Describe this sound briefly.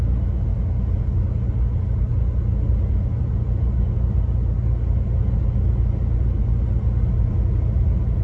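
Steady low rumble of a truck's engine and road noise at highway speed, heard from inside the cab.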